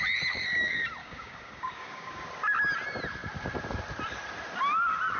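Riders screaming on a raft as it swirls through a funnel water slide, with water rushing and sloshing around them. High shrieks come near the start, about halfway through and again near the end.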